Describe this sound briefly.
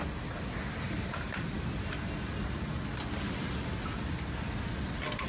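Steady running noise of automated assembly-line machinery for car rearview mirrors.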